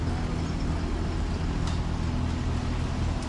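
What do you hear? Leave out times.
Road traffic.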